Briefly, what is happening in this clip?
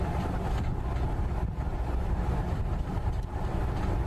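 Steady low background rumble.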